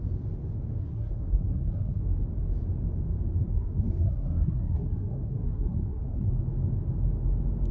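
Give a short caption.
Car cabin road and engine rumble: it fades as the car slows for a right turn.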